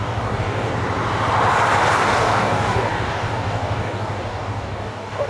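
Distant approaching train: a steady low, pulsing rumble, with a broad rushing noise that swells about one and a half seconds in and then fades.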